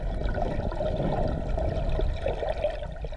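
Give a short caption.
Sea water heard from under the surface, a muffled wash with bubbles as a swimmer fins through a shallow rocky cave passage.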